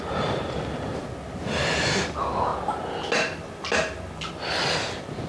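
A person breathing hard and sniffing through the nose, with two loud breaths about one and a half and four and a half seconds in. Two sharp clicks come between them, as a fuchka is handled and a spoon is worked in a bowl.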